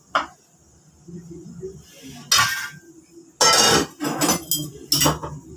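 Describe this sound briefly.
Stainless-steel kitchenware, tongs, plates and pots, clinking and clattering against each other and the gas stove while rotis are cooked, in about ten sharp, irregular knocks.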